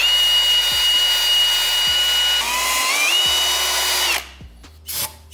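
Cordless drill spinning a 3M Roloc bristle disc against an aluminum engine block, scrubbing off old gasket material: a steady high whine that drops in pitch about halfway as the disc bears down, climbs back, then stops, followed by a couple of short bursts near the end.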